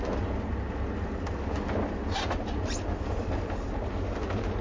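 Steady low rumble of a car driving, heard from inside the cabin, with a couple of brief clicks about two and two and a half seconds in.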